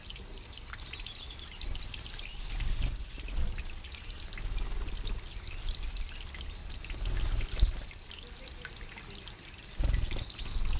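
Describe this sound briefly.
Water trickling and splashing as European goldfinches of the large 'major' race bathe in a shallow pool, with short high chirps from the birds throughout.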